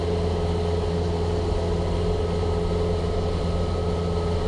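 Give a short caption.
Motorboat engine running steadily at low speed, just above idle.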